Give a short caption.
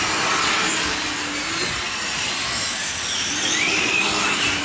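Several 1:8-scale electric GT radio-controlled cars racing, their brushless motors whining up and down in pitch as they accelerate and brake through the corners, over a steady low hum.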